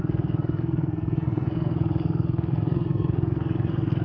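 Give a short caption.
Small motorcycle engine running at a steady low speed, an even hum that holds the same pitch throughout.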